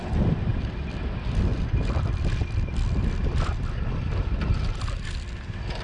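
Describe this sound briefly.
Wind rumbling on a handlebar-mounted camera's microphone as a bicycle rides along, with scattered light clicks and rattles from the bike over the pavement.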